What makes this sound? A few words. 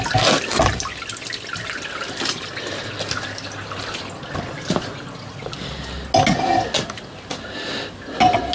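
dripping water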